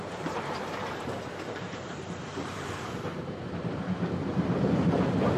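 C58 steam locomotive and its train of coaches approaching and running onto a steel girder bridge, the running noise of wheels on rail growing steadily louder as it nears.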